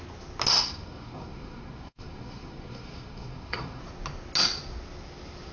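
Magnetic hardwood building blocks clacking together as they snap into place: two sharp clacks, about half a second in and about four and a half seconds in, with lighter taps around them.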